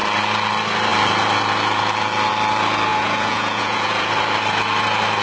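Diesel tractor engines of a John Deere and a Sonalika running steadily and hard under heavy load as the two pull against each other in a tug-of-war.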